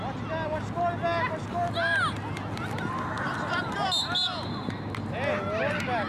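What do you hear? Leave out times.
Young players and spectators shouting and calling out in overlapping voices during a flag football play.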